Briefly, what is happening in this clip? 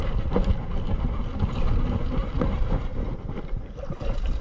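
Wind buffeting the microphone of a camera worn by an angler in a kayak, with a few knocks and rustles from handling rod and reel.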